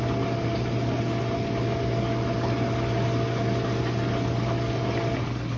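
Jenn-Air dishwasher running with its pump motor humming steadily and water washing around inside the tub, sounding normal. A higher hum drops out about five seconds in.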